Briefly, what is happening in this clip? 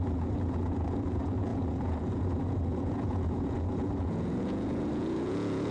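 Onboard sound of a 358 sprint car's V8 engine: a low idling rumble.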